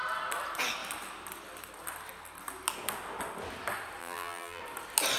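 Table tennis rally: the ball clicking off rubber bats and bouncing on the table, with sharp knocks from backhand drives, in an echoing sports hall with background chatter.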